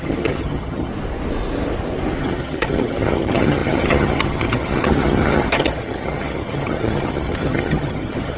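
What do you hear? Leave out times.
Fat bike riding along a snowy trail.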